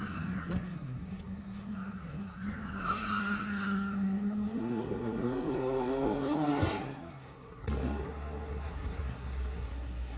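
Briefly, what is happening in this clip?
A car accelerating hard.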